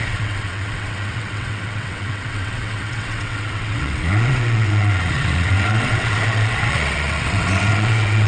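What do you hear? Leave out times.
Motorcycle engine revving up and falling back again and again.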